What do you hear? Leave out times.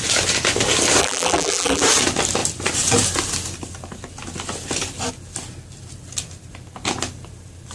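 Paper filler rustling and a jerky pouch crinkling as they are pulled out of a cardboard box.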